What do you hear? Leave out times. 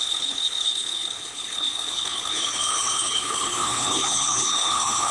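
Kubota MT6040 tractor's diesel engine running under load as it pulls a rotary tiller through flooded mud.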